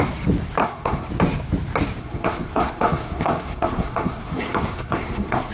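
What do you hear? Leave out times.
Someone writing by hand on a board.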